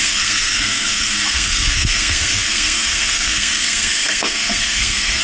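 Bok choy and mushrooms sizzling softly in a stir-fry pan, a steady hiss, with a low knock about two seconds in and a short click a couple of seconds later.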